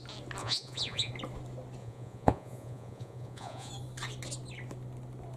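A lutino budgerigar chirping and warbling in short bursts of high calls, with one sharp tap about halfway through, over a steady low hum.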